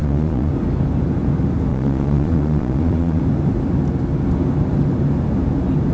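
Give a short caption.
Steady drone inside an airliner cabin in flight: engine and airflow noise with a low, even hum.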